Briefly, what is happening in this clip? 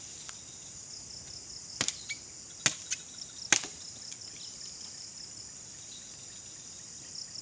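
Sharp wooden knocks and chops, scattered irregularly and bunched in two spells, as bamboo poles are cut and trimmed with a machete. Steady high chirring of insects underneath.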